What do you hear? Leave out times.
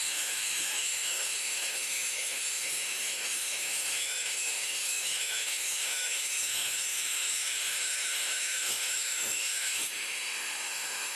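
Electric angle grinder running with its disc pressed against a steel knife blade: a steady, loud, high-pitched grinding of metal.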